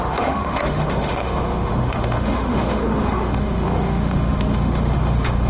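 Bicycle rolling over a cobblestone street: a steady low rumble with irregular rattling clicks as the wheels cross the stones.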